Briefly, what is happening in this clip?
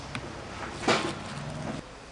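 Stainless steel food pans clanking and knocking against each other and the counter as zucchini is packed and a pan is set into place.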